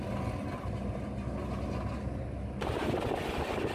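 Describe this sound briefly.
Kombi van running on the road, its engine and road noise steady.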